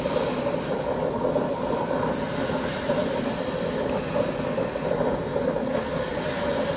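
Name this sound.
waves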